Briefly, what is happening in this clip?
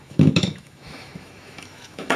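Light hammer taps on a screwdriver wedged into the seam of a die-cast aluminium antenna housing to pry its cover off. There is a single knock.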